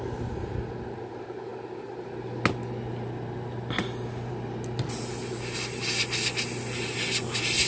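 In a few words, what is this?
airbrush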